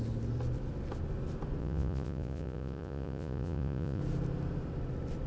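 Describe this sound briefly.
Steady low drone of a Ford Super Duty pickup truck driving along, engine and road noise heard from inside the cab.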